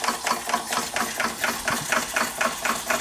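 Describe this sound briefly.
Empire B-43 model steam engine running, its cylinder giving an even, rapid beat of steam exhaust puffs and mechanical strokes.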